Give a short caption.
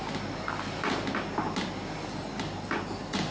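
Irregular light clicks and taps of cooking: a steel spoon against a steel pot and dry fruit being handled from a tray, over a steady low hum.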